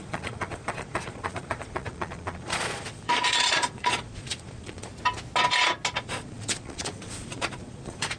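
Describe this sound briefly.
Steel shop equipment being handled: a floor jack rolled and pumped under a steel engine hoist, with a long run of rattling clicks and knocks.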